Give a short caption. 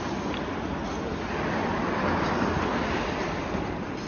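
Goalie leg pads and skates sliding and scraping across rink ice.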